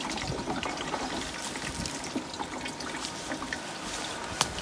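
Water running steadily into a container as it is filled. A single sharp knock near the end.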